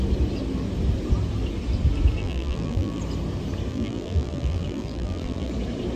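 Wind gusting over the microphone as an uneven low rumble, with faint bird chirps in the background, a short run of them about one and a half seconds in.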